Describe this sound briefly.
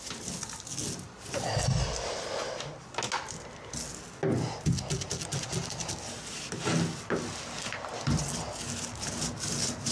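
Paint roller spreading gel coat over a fiberglass boat deck: a continuous wet rubbing with many fine clicks, broken by a few dull knocks.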